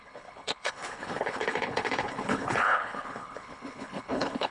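Light metallic clicking and rattling as the drive-belt pulley is worked off an electric planer's rotor shaft by hand: two sharp clicks, then a run of quick ticks, and a few more faint clicks near the end.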